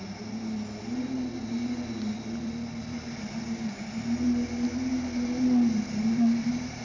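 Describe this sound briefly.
Turbocharged off-road truck engine working under varying throttle as it pushes through deep swamp water, growing louder as it approaches.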